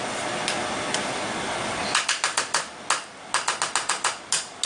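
Butter melting in a hot nonstick frying pan as it is stirred with a spoon: a steady low hiss, then, a little past two seconds in, a quick irregular run of about a dozen sharp pops and clicks.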